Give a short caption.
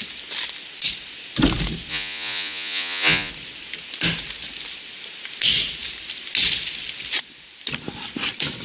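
Wetterlings Bushman axe limbing a fallen tree, chopping off its branches.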